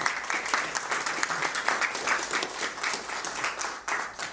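A small group applauding with many overlapping hand claps, which thin out and die away near the end.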